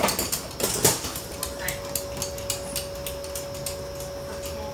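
Toy poodles' claws clicking and tapping on a hard glossy floor as they scamper about, a quick irregular patter that is busiest in the first second or so and then thins out, over a faint steady hum.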